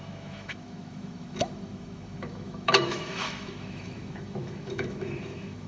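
A close-fitting stainless steel pin being worked in and out of a freshly bored bronze propeller hub, with a few light metal knocks, the loudest about two and a half seconds in with a short ring, as air trapped in the bore pushes back on the pin: the bore is sealing, a sign of a tight fit with no play. A low steady hum runs underneath.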